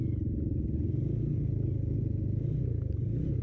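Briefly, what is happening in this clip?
Motorcycle engine running at low revs while riding a rough dirt trail, with clatter and knocks from the bike jolting over the ground.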